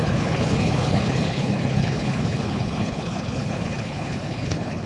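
Car engine running with a steady low rumble.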